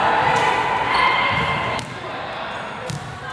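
A basketball bouncing on a hardwood gym floor, with a sharp knock about two seconds in, under indistinct voices echoing around a large gym.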